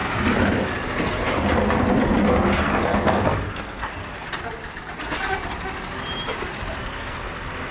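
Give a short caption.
Side-loading recycling truck running while its hydraulic arm lifts a wheelie bin, tips it into the hopper and lowers it back down.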